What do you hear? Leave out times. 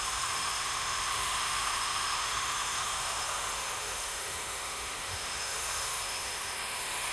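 Hand drill spinning a small foam buffing pad against a plastic headlight lens, polishing it with compound: a steady whirring hiss.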